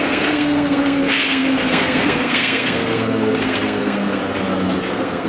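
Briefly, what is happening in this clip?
Ikarus 280 trolleybus heard from inside while driving.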